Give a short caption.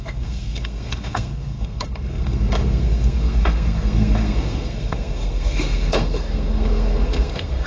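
Plastic centre console trim of an older Honda CR-V being worked loose and lifted off around the gear lever: a series of separate clicks and knocks of hard plastic.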